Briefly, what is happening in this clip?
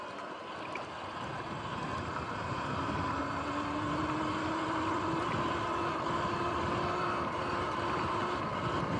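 Sur-Ron X electric dirt bike's motor whining under a steady rush of riding noise; the whine climbs in pitch as the bike speeds up, holds.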